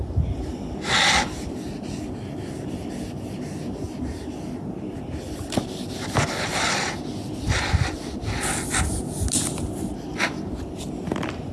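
A hand rubbing and scraping across a whiteboard, with scattered light taps and knocks. A short, louder rushing sound comes about half a second in.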